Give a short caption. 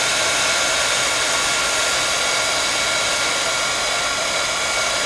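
Electric heat gun running steadily, blowing hot air onto heat-shrink tubing to shrink it: an even rush of air with a faint steady whine from its fan motor.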